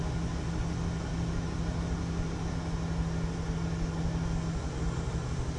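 Chevrolet SSR's power retractable hardtop closing: its drive motor hums steadily over a low rumble, then cuts off about four and a half seconds in as the roof reaches its closed position.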